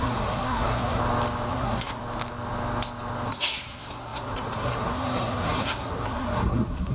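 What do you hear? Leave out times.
Steady electrical hum from substation transformers, under a rushing noise that swells and fades.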